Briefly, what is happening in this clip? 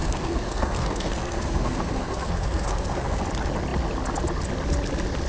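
Steady rushing water sound with a fine crackle running through it.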